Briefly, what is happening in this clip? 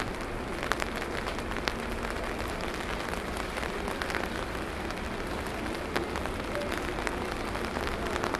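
Steady rain, with many small sharp drop ticks scattered through it.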